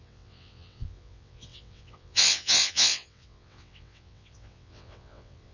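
Three quick hissing sprays in a row, like a pump spray bottle worked three times over the glued crack, after a single dull knock.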